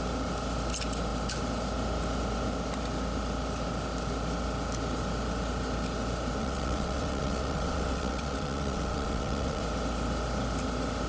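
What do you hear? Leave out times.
A steady, loud mechanical hum with a low rumble and a few fixed tones, unchanging throughout.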